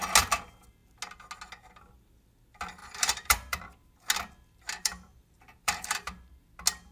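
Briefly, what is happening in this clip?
Clicks and knocks from a triple beam balance as a small CPVC cylinder is set on its metal pan and the riders are slid along the beams.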